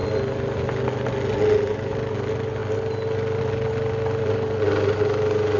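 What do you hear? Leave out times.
Electric meat grinder motor running with a steady hum as it forces bar soap through the cutting plate.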